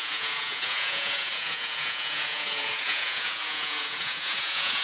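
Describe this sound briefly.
Handheld angle grinder cutting into a small steel part.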